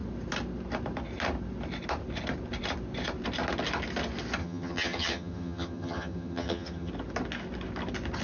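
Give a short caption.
Small parts of a model jet's retractable landing-gear unit being handled and fitted by hand: irregular light clicks, taps and short scrapes, coming in quick clusters with brief pauses.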